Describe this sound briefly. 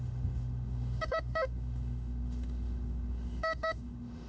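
XP Gold Maxx Power metal detector giving its target signal.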